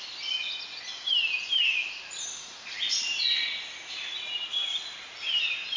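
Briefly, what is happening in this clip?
Forest songbirds singing and calling, many short whistled notes that often slide downward, overlapping one another over a faint steady hiss.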